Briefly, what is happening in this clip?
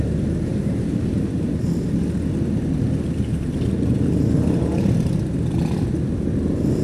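Several motorcycles running at low speed as a group pulls away together, over the steady sound of a Honda CBR1000RR Fireblade's inline-four engine moving slowly among them.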